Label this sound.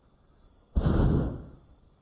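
balloon burner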